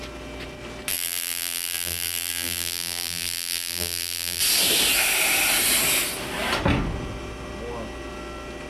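Mori Seiki NH4000 DCG horizontal machining center during an automatic tool change. About half a second in, a loud hiss starts abruptly and runs for about five seconds, then a single clunk follows. Under it all is the machine's steady hum.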